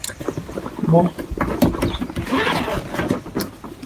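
A short, loud burst of noise right at the start, then rustling and small clicks as a fabric backpack is handled and opened.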